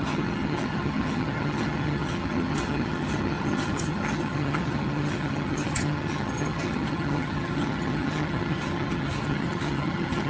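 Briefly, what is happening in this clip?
Steady drone of running plant machinery, a constant hum with several steady tones, with scattered light clicks and taps as a plastic valve and pipe fittings are handled.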